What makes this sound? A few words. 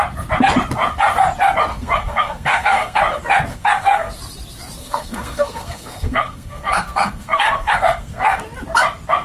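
animal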